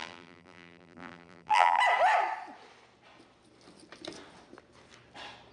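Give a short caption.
Kennelled dog yelping and barking in high-pitched bursts.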